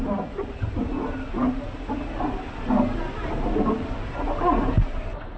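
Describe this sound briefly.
Voices calling out and whooping, echoing inside an enclosed plastic tube water slide, in many short wordless bursts, with a few brief low thumps of bodies knocking against the tube.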